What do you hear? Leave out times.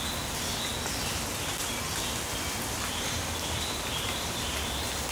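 Forest ambience.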